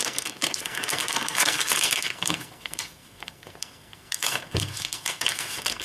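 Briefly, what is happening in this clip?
Clear plastic kit bag crinkling in bursts as a grey plastic model sprue is handled and taken out of it.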